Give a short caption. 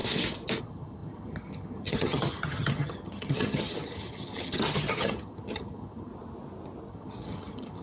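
Paper user manual and packaging being handled and leafed through, in short bouts of rustling and crinkling with quiet gaps between.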